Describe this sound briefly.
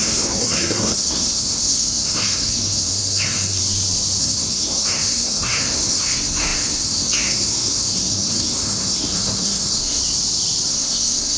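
A steady high-pitched insect chorus.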